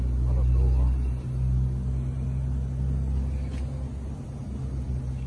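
Steady low machinery hum in a body shop, with faint voices about half a second in.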